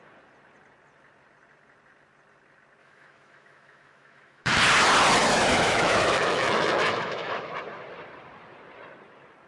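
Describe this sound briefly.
HIMARS launcher firing rockets.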